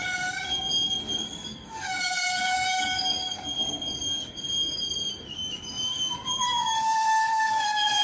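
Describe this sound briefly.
Freight cars rolling slowly past with their steel wheels squealing in high, wavering tones that come and go over the rumble of the train.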